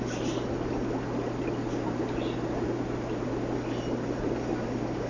Ditmars Steinway, Queens, NY, USA - Petland Discount Aquarium and Bird Section
Petland Discount Aquarium and Bird Section